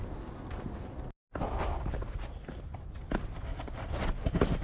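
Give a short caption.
Footsteps crunching on a rocky, gravelly trail at walking pace, over a steady low rumble.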